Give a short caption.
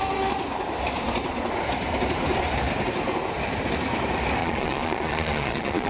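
Diesel locomotive horn dropping in pitch as a passenger train passes.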